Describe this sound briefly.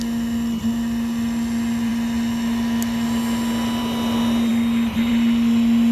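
Tevo Tornado 3D printer running as its print head lays filament across a long bridge: a steady whine.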